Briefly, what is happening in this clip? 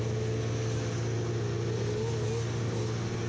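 Polaris two-stroke snowmobile engine running steadily.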